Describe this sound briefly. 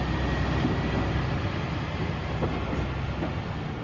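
Single-car diesel railcar pulling away and into the distance: its engine running and its wheels rolling on the rails, fading steadily.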